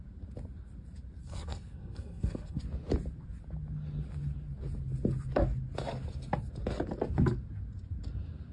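A kitten scuffling at play on a wooden floor: irregular taps, knocks and scrapes, with a few sharper knocks in the middle, and a low steady hum under them for a few seconds.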